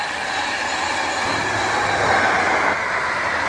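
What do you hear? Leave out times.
Passenger train passing at speed.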